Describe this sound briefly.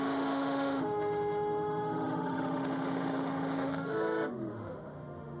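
Car engine running at a steady drone.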